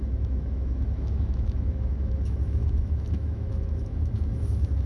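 Steady low rumble of a car driving, its road and engine noise heard from inside the cabin.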